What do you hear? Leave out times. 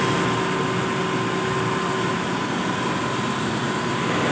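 Roll printing machine running steadily as it prints the MRP onto packaging roll film: an even mechanical hum with a faint high whine.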